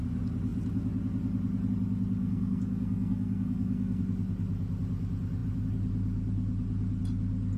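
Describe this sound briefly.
Pickup truck engine being started.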